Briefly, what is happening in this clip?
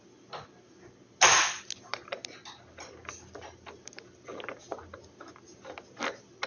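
Small metal clicks and taps of a bolt, washer and nut on a barn door handle as the nut is spun on by hand.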